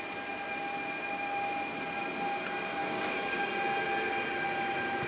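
Stadler FLIRT electric multiple unit pulling out of the platform. Its electric drive gives a steady whine of several high tones over the rumble of the wheels, getting a little louder as it moves off.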